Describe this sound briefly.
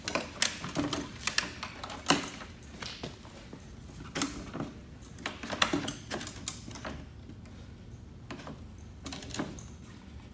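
Milwaukee M18 Rocket tower light being unfolded by hand: irregular plastic and metal clicks and knocks as its legs swing out, latches snap and the mast is drawn up.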